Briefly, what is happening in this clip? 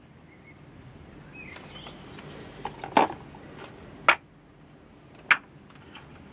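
Small metal pendant fittings and resin pendants clicking and tapping as they are handled and dropped into a cardboard box.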